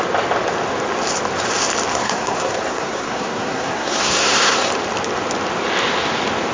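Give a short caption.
Steady outdoor hiss with brief rustles and faint scattered crackles.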